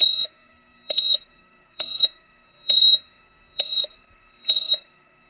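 Hospital patient monitor beeping steadily: short high-pitched beeps, evenly spaced a little under a second apart.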